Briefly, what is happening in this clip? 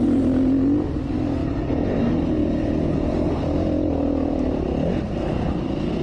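KTM 350 four-stroke enduro motorcycle engine being ridden hard, its pitch rising and falling constantly as the throttle is opened and closed.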